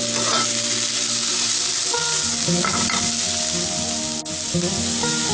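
Butter sizzling in a frying pan as broccoli florets are stirred with a metal spoon, the spoon scraping and clinking against the pan a few times.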